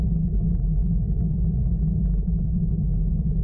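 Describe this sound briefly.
Steady low rumble of wind buffeting the microphone of a camera riding on a road bike, mixed with road noise.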